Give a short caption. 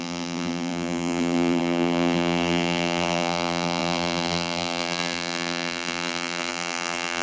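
JetCat P-180 turbine of a BVM Ultra Bandit RC jet: a thin high whine at low power.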